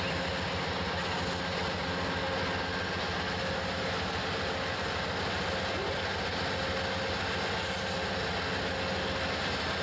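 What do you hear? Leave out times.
Two Amtrak GE Genesis diesel locomotives hauling a passenger train slowly past, their engines running with a steady low drone.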